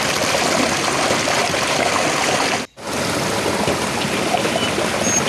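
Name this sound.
stream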